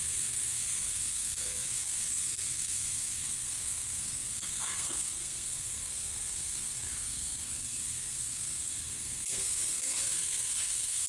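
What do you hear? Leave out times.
Halwa ingredients frying in hot fat in a steel kadhai.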